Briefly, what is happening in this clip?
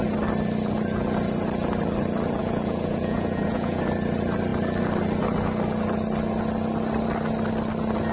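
Yamaha Vixion motorcycle's single-cylinder four-stroke engine running steadily at a constant cruising speed, heard from the rider's seat.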